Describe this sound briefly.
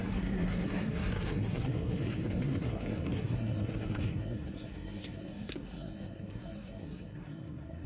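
Engine and tyre noise of a vehicle driving on a sand track, heard from inside its cabin.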